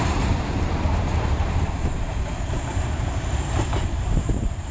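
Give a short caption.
EMD G22CU diesel-electric locomotive hauling a freight train of container flat wagons past at close range.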